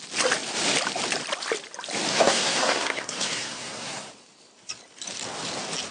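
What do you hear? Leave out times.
Splashing and sloshing of water in an ice-fishing hole as a hooked brook trout thrashes on the line, in uneven spells.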